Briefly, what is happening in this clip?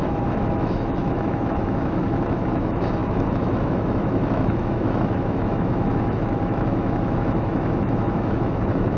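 Semi truck driving at highway speed, heard from inside the cab: steady engine drone and road noise.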